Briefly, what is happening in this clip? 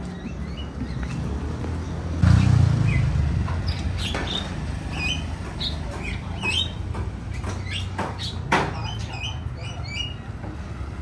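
Street ambience with motor scooter engines running and passing.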